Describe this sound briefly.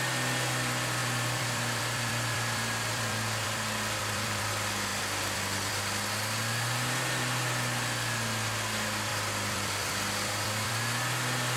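The engine of a 1971 International Scout 800B running at a fast idle.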